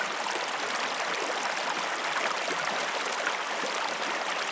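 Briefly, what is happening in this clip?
Running water, a stream flowing steadily with fine trickling, as a continuous ambient bed.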